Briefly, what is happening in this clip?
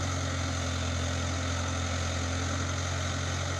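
Case 770EX Magnum backhoe loader's diesel engine running steadily while the backhoe arm works in deep mud.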